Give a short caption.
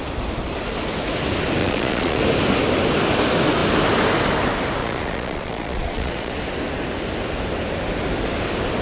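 Ocean surf washing in and breaking right around the camera.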